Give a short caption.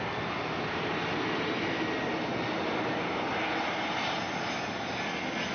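Jet airliner engines on landing approach passing low overhead with the landing gear down.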